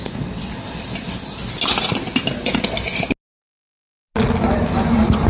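Tea heating in a lidded pot on a portable gas stove, with a steady hiss and light clicks. It cuts to silence for about a second midway, then milk is poured from a can into the bubbling tea, with a few sharp knocks near the end.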